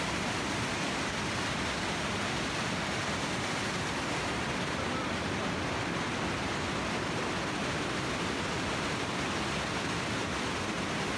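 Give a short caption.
Steady rushing of a river running below a suspension bridge, an even roar of water with no breaks.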